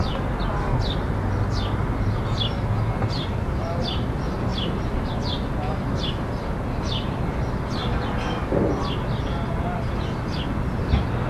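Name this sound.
bird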